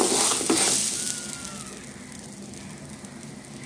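Washed rice frying in ghee in a metal pot, turned with a wooden spoon: grains scraping and rustling over a sizzle. The stirring stops in the first second or two, leaving a quieter, steady sizzle.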